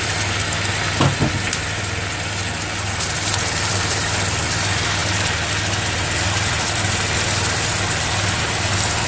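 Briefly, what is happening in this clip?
Butter-and-sugar caramel sizzling steadily in a nonstick frying pan as apple quarters are set into it, over a low steady hum.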